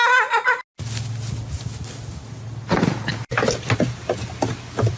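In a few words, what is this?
laughter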